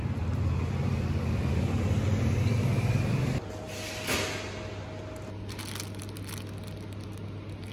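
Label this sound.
plastic bag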